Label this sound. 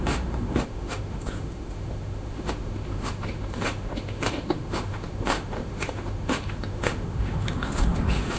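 chewing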